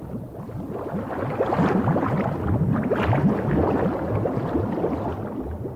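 Water bubbling and gurgling, a dense run of small bubble sounds that fades out near the end.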